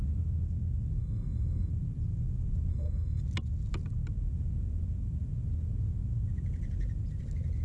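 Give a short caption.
Wind buffeting an action camera's microphone: a steady low rumble, with a few faint sharp clicks over it.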